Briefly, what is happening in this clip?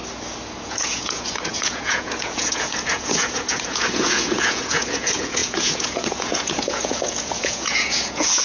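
Pomeranian puppies and Australian shepherds playing on a hardwood floor: dogs panting, with many quick claw clicks and scratches on the wood.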